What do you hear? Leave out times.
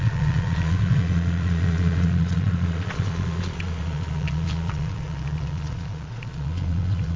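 Mercedes-Benz S55 AMG's V8 running as the car pulls away and drives along the street.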